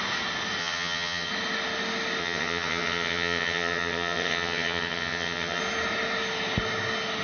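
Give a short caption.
Vacuum cleaner running steadily with a high motor whine while a fabric car seat is vacuumed.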